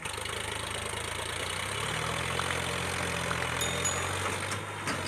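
Tractor engine sound running steadily at a low, even pitch. It cuts out briefly right at the start and then comes back.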